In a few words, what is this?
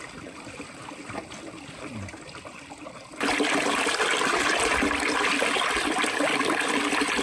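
running water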